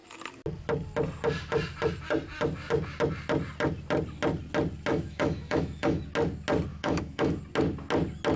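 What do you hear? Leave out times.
Hammer driving nails into wooden planks.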